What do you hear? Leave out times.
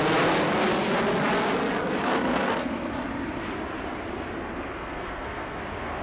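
Jet engines of an EA-18G Growler and an F-35C flying in formation with an F4U Corsair, passing overhead.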